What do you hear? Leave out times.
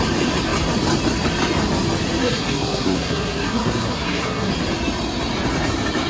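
Freight cars of a Union Pacific coal train rolling past at close range: a steady, loud noise of steel wheels running over the rail joints.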